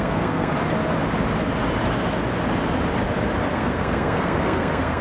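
Busy road traffic with a red double-decker bus driving up close and turning past; a steady low engine hum under the road noise, stronger near the end.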